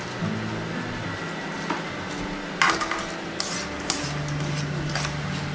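A metal spoon scraping and knocking against a metal pot while rice is scooped out into a rice cooker: several separate clinks, the loudest about two and a half seconds in, over a steady low hum.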